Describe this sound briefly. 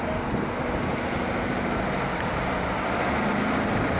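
Steady vehicle rumble with a low engine hum, growing louder throughout.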